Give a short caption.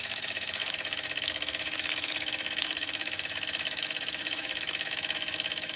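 Microcosm M89 miniature oscillating-cylinder steam engine running steadily on steam from its solid-fuel-fired brass boiler, a steady mechanical run with a high hiss.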